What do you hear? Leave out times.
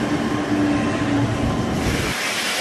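Meitetsu electric train running past, a loud low rumble with a steady hum.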